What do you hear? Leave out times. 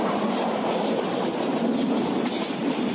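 Passenger train rolling along at speed: a steady rumble of steel wheels on the rails with rapid clicking and a rushing hiss, heard from a coach window.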